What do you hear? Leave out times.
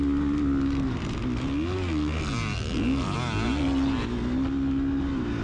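KTM motocross bike engine ridden hard and heard close up from the bike itself.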